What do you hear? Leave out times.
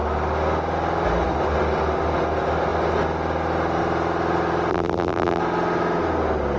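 Mercedes-Benz car engine idling.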